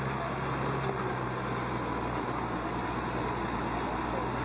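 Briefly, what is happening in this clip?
Diesel engines of a Zetor 16145 and a Fendt tractor running hard under load as the two pull against each other on a chain, a loud, steady sound with no clear revving up or down.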